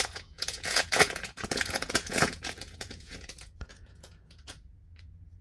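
Wrapper of a Topps Update baseball card pack crinkling and tearing as it is opened, for about four and a half seconds, followed by a few light clicks.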